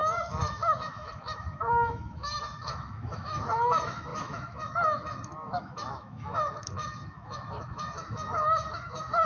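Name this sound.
goose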